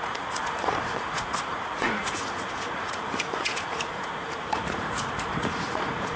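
Tennis rally on a hard court: sharp racket-on-ball hits and ball bounces about once a second, over a steady background hiss.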